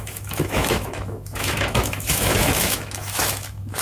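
Plastic bags and wrapping rustling and crinkling in several short bursts as packaged items are handled.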